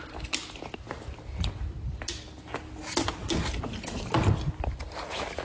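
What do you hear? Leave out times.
Gear being handled and packed into a bag: plastic water bottles and a plastic-wrapped package knocked and crinkled, making irregular sharp clicks and knocks over rustling, with footsteps.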